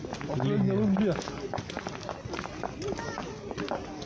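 Footsteps on a paved walkway, heard as a string of short sharp steps, with a person's voice speaking briefly about a second in and again just past three seconds.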